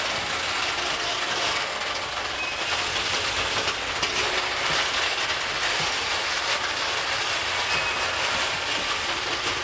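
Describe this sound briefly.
Heavy loaded coal wagons rolling slowly over points and rail joints, with steel wheels clicking and knocking in an irregular patter over a steady rumble and rattle of the wagons.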